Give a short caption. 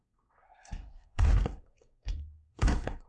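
Mountain bike jolted on the ground for a chain-noise test: about five dull thuds with faint metallic ringing, and no chain rattle, the chain held by a newly fitted c.guide aluminium chain tensioner.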